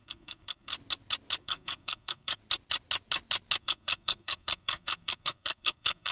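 Fast, even clock-like ticking, about five ticks a second, growing steadily louder.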